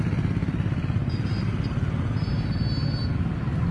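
A vehicle engine running close by: a steady low rumble with a fast flutter, amid street noise.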